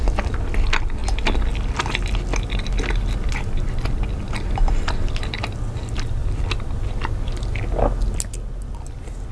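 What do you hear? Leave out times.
Close-miked eating: wet chewing and smacking mouth clicks on a soft cheesy dish, irregular and continuous, over a steady low rumble.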